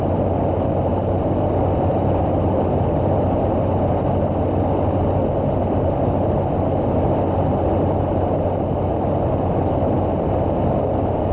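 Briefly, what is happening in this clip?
Steady cockpit drone of a Cessna 208 Caravan's turboprop engine and airflow heard inside the cabin on descent.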